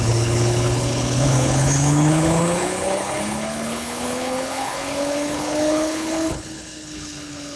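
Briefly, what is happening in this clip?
BMW B58 turbocharged 3.0-litre inline-six, with a catless downpipe and stock exhaust, making a full-throttle dyno pull.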